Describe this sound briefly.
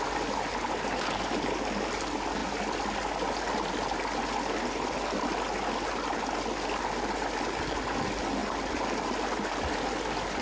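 Water running and swirling steadily in a whirlpool.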